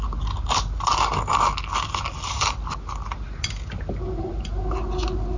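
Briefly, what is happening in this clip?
A knife cutting around the stems of crisp yellow peppers and prying out the cores.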